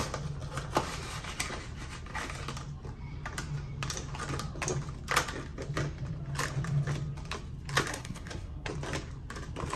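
Clear plastic binder pockets and paper cash envelopes being handled: irregular light clicks, taps and crinkles of the plastic sleeve as an envelope is slid in and pressed flat, over a faint steady low hum.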